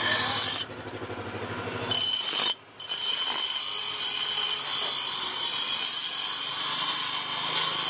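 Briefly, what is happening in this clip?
Steel khurpi (garden trowel) blade being ground on a spinning electric bench-grinder wheel: a steady, high-pitched grinding screech, broken by a few brief gaps.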